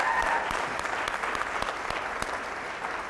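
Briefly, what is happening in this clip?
Audience applauding in response to a call for a round of applause.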